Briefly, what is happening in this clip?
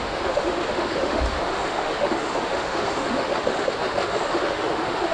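Shallow stream running over rocks.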